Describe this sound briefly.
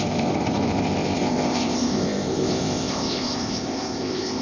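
Ram pickup truck's engine at a drag strip start.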